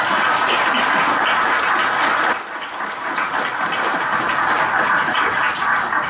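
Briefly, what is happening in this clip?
A distant, reverberant voice from the audience asking a question, too far from the microphone to make out.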